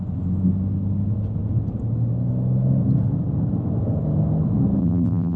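BMW M4's S58 3.0-litre twin-turbo inline-six running under light load while driving, a steady low engine drone with road rumble.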